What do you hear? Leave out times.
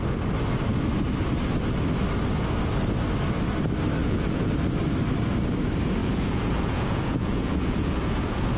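Heavy wind rush over the microphone of a Yamaha MT-07 riding at speed, with the bike's 689 cc parallel-twin engine running steadily underneath.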